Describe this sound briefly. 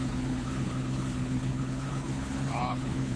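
Sea-Doo jet ski engine running at steady cruising speed.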